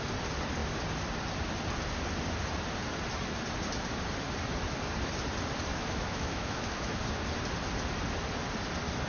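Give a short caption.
Steady rain: a dense, even hiss of falling drops with a low rumble underneath.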